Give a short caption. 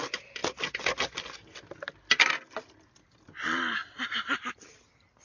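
A knife sawing through a crushed plastic drinks bottle to cut it in half.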